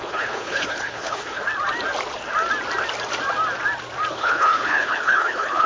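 A flock of birds calling together in a continuous chatter of many short, overlapping arched calls, a little denser in the second half.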